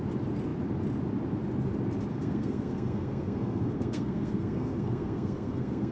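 Steady in-flight cabin noise of an Airbus A350-900: a dense, even rumble of engine and airflow. A light click about four seconds in.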